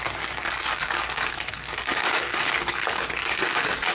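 Clear plastic zip-lock bag full of small packets of diamond-painting drills crinkling as hands unfold and flatten it, in irregular rustles that are loudest about halfway through and near the end.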